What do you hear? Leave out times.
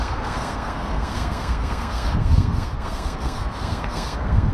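Wind buffeting the microphone in a low rumble.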